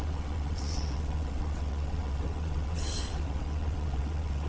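Steady low rumble of a truck's engine heard from inside the cab, with a brief faint hiss about three seconds in.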